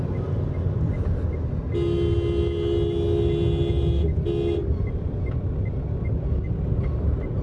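Steady road and engine rumble inside a moving car. A two-tone vehicle horn honks a long blast of about two seconds, then a short one.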